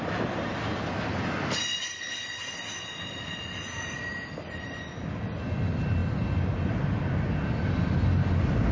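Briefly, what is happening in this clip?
Double-stack intermodal well cars of a freight train rolling past, with a steady, heavy rumble of steel wheels on rail.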